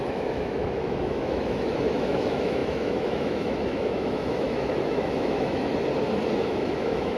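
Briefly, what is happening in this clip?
Freight train of open coal wagons rolling past on the rails with a steady, loud rumble of wheels on track.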